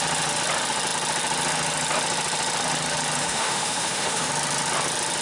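Consew 744R-30 walking-foot (triple-feed) industrial sewing machine running steadily, stitching through three layers of material.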